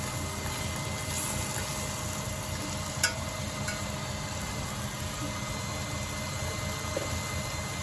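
Steady low mechanical hum and rumble, with a metal spoon clicking once against a stainless-steel saucepan about three and a half seconds in while butter is stirred to melt.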